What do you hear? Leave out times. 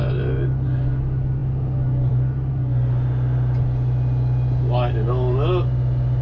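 Excavator engine and hydraulics running steadily with a constant low hum, while the Rotobec Limb Reaper grapple saw's hydraulic chain saw, fitted with .404 semi-chisel chain, cuts through a log.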